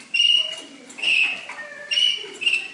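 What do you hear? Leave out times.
Young Malinois Waterslager canaries calling in their cages.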